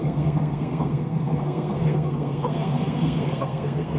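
A passenger train running along the line, heard from inside the carriage: steady rumbling running noise with a low hum and a few faint clicks from the wheels on the rails.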